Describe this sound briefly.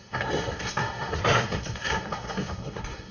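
Irregular rustling and small knocks from a phone and clip-on microphone being handled and carried while walking.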